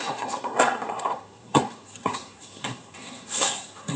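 Plates and tableware clinking and knocking on a dining table, about half a dozen separate knocks spread across a few seconds.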